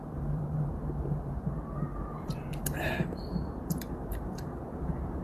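Gulps and swallows of fizzy beer drunk from a glass, with a few small clicks around the middle and a faint steady low hum underneath.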